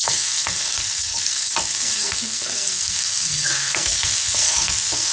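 Diced capsicum, onion and garlic sizzling in oil in a non-stick frying pan, stirred with a wooden spatula that knocks and scrapes against the pan in short clicks.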